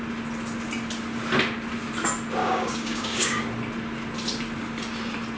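Wet mop being worked in a plastic mop bucket: water sloshing and dripping, with a few knocks and clatters about one and a half to three and a half seconds in.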